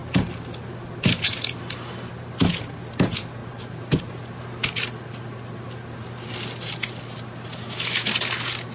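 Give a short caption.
Wood-mounted rubber stamp being dabbed on an ink pad and pressed onto paper on a desk.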